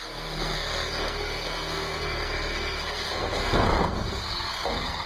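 A power tool running steadily, with a louder surge about four seconds in, winding down near the end.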